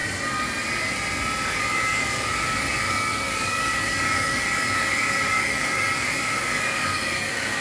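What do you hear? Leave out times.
A 1997 Fadal VMC 15 CNC vertical machining center running under power.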